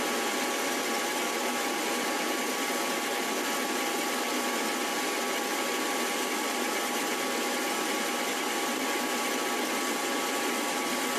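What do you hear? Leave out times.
Power tool running steadily: a constant whir with a few steady high tones and no change in speed.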